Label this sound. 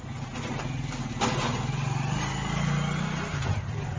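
engine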